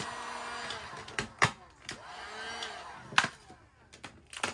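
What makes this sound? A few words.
heat gun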